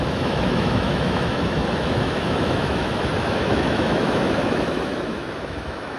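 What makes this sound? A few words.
rushing noise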